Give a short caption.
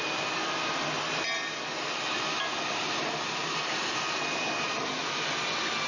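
A 5 L water-bottle washing, filling and capping machine running: a steady mechanical clatter and hiss.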